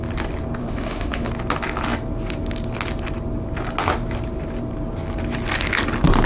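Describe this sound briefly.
Paper mailer and clear plastic shrink wrap crinkling and tearing in scattered bursts as a floppy disk package is opened.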